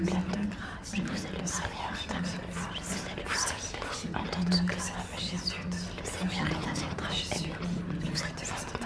Some people praying into the "Abbaye de La Cambre" in Brussels, Belgium.
They are praying "Je vous salut Marie" (in French).
Sound recorded by a MS setup Schoeps
Microphone CCM41+CCM8
Sound Devices 302 mixer
MS is encoded in STEREO Left-Right
recorded in Brussels in 2008